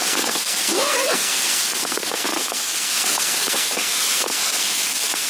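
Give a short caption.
Steady hiss like wind.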